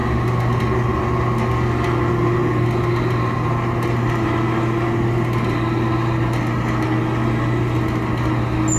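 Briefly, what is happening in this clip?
Steady city background noise heard from inside a high-rise room: a constant low hum under the wash of distant street traffic, with faint engine tones drifting slowly in pitch.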